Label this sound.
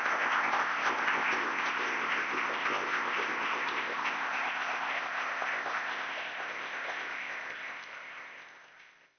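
audience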